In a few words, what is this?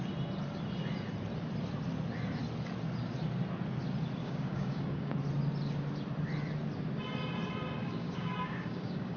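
ambience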